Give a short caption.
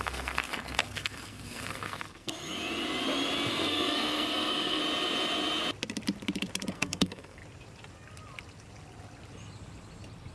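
Electric blender motor starting up with a short rising whine.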